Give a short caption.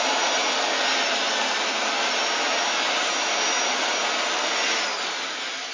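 Corded electric drill spinning a rotary brush against the metal compressor housing of a small gas turbine, a steady whir with scrubbing noise.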